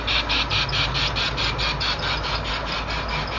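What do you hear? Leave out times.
Large-scale model steam locomotive and its wagons running along the track: motor, gears and wheels running with a fast, even ticking, growing louder as the train comes closer.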